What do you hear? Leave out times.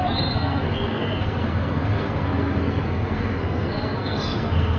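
Outdoor background ambience: a steady low rumble, like distant traffic, with a few faint, short bird chirps scattered through it.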